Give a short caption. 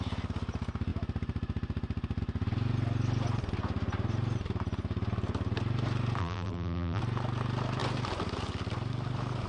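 Quad ATV engine running with the throttle rising and falling as it hauls a loaded trailer over wooden planks laid across an ice heave, with crunching ice and knocks from the planks.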